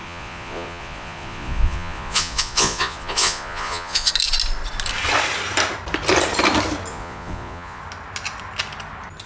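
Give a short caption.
Clinks, clicks and scraping of a hex key, a metal bolt and nut and hard plastic parts as a 3D-printed mount is fitted to an LED headlight by hand on a wooden table.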